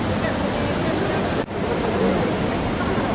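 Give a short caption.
Ouzoud Falls pouring: a steady rushing noise of falling water.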